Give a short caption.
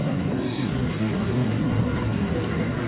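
Steady motorbike engine hum and road noise while riding in heavy motorbike traffic, loud and even throughout.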